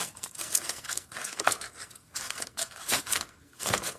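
Knife cutting through a rack of smoked pork baby back ribs on aluminium foil: a quick run of irregular scraping strokes.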